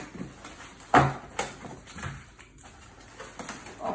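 Taped cardboard box being pulled open by hand: sharp rips and knocks as the flaps come apart, the loudest about a second in, then lighter rustling of cardboard and tissue paper.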